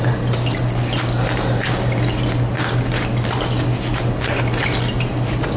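Tabletop water fountain trickling, with irregular drips a few times a second over a steady low hum.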